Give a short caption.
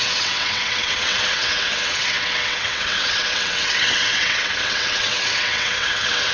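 Corded electric razor buzzing steadily as it is run over a man's cheek and jaw, shaving stubble.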